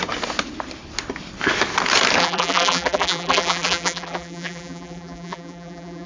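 Crinkling of wrapping as a newly bought cup is unwrapped, in bursts at the start and again from about a second and a half to four seconds in, then a few light clicks and handling taps.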